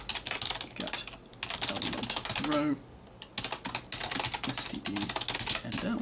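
Fast typing on a computer keyboard: a rapid, uneven run of key clicks with a short pause about halfway through.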